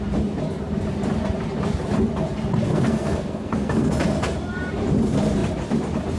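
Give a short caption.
Local passenger train running on the rails, heard from inside the coach: a steady rumble with irregular clicks and clatter as the wheels pass over the track.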